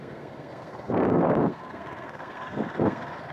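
Steady roadside background noise, with a short burst of rushing noise about a second in and fainter ones near three seconds.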